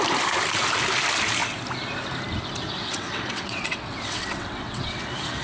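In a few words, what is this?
fishing reel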